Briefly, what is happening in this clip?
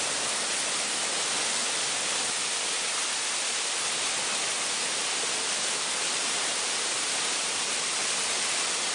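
Small waterfall on a moorland brook: water pouring over a stone lip into a churning pool, a steady unbroken rush of white water.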